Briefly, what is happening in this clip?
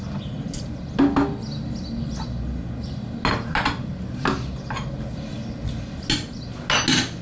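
Crockery clinking: mugs and bowls being set down and gathered onto a tray on a kitchen counter, a scattered series of separate clinks and knocks.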